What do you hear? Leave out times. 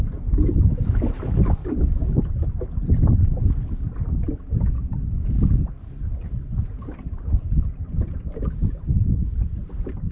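Wind buffeting the microphone in gusts: a heavy low rumble that rises and falls.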